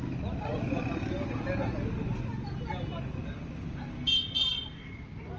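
Street traffic noise with people talking in the background, and a vehicle horn tooting twice in quick succession about four seconds in, louder than everything else.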